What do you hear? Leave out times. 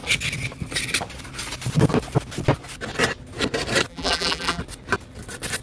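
A stiff brush scrubbing the gears and carrier of a Land Rover Series III differential to clean it: irregular, rapid scraping strokes.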